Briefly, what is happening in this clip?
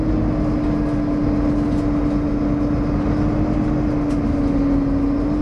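Karosa Citybus city bus driving, heard from inside the passenger cabin: a steady engine drone over road rumble.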